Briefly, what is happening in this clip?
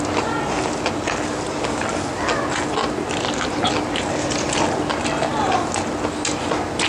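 Crunching and chewing of crispy deep-fried pork mesentery (chicharon bulaklak), close to the mouth.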